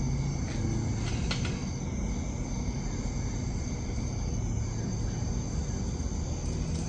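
Steady chorus of night insects such as crickets, several high continuous trills held at even pitch, over a low rumble.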